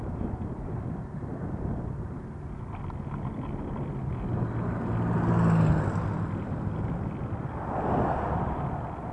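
Two motor vehicles passing close by on the highway over a steady rumble of wind and road noise. The first, about halfway through, is the loudest and carries a low engine hum; the second follows about two seconds later.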